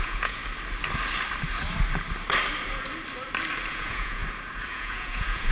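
Ice hockey skates carving and scraping on the rink ice, a steady hiss as heard from a helmet-mounted camera, with a few sharp clacks scattered through it.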